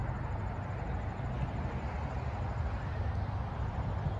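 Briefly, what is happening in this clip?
Low steady outdoor rumble.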